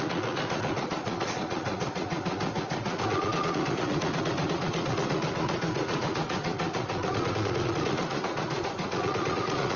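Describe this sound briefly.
CNY E900 computerised embroidery machine stitching, its needle going up and down in a fast, steady clatter, with a motor hum that shifts in pitch now and then as the hoop moves.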